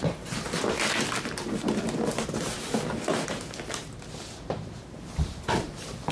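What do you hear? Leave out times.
Flaps of a cardboard shipping box being pulled open and folded back by hand: irregular rustling and scraping of cardboard.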